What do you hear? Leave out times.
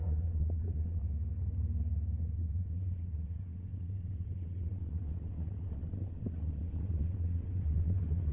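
Diesel-hauled freight train passing close by.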